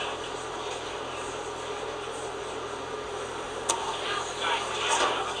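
Steady background hum and hiss with faint, indistinct voices, and a single sharp click about three and a half seconds in.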